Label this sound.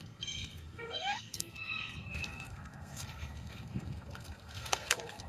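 bird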